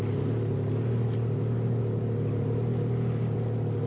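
Yamaha EX WaveRunner's three-cylinder four-stroke engine running steadily at low speed, an even hum with no change in revs.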